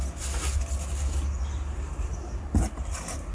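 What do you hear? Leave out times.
Rustling and a few sharp clicks of plant packaging being handled and unwrapped, over a steady low rumble.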